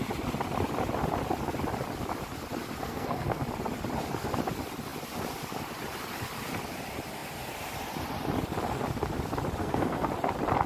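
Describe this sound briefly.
Storm surf breaking on a pebble beach, the rush of the waves swelling and easing in repeated surges, with wind buffeting the microphone.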